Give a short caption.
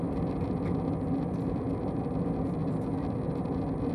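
Steady aircraft cabin noise heard inside the passenger cabin: engine noise and rushing air with a low hum of several steady tones, unchanging throughout.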